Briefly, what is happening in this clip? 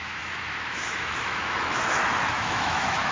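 A car passing on a nearby road.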